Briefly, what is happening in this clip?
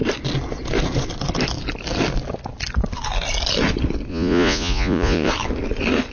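Close-miked eating of Lay's Classic potato chips.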